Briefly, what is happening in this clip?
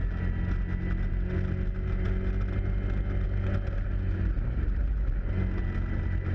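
Caterham Roadsport race car's engine at racing speed, heard from the open cockpit: its note climbs through the revs and drops back several times with gear changes and lifts, over heavy wind rumble on the microphone.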